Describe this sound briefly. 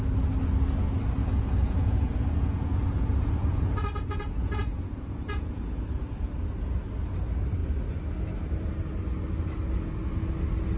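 Hino AK8 bus engine and road rumble heard from inside the cabin while the bus drives.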